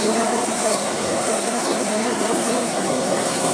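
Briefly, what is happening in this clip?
Bobcat skid steer's diesel engine running steadily under work, its pitch shifting a little as the machine moves.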